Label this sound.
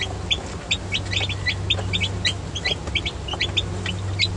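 chick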